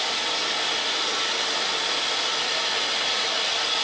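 Grizzly G0752 metal lathe running, its spindle turning a bar while the insert tool takes a roughing pass along the profile, making a steady whirring hiss.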